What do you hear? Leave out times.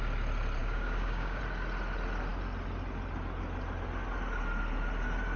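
Case IH 2294 tractor's six-cylinder diesel engine running as the tractor drives about, with a steady high whine over the engine.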